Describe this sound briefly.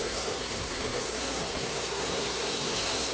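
Dental surgical suction running, a steady hiss with a constant hum.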